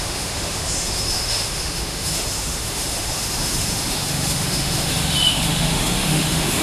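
Pork skewers sizzling on a charcoal grill, with a steady crackling hiss. From about three and a half seconds in, the low rumble of a vehicle engine grows louder.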